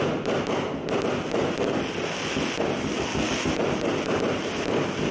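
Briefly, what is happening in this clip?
A 192-shot firework cake firing.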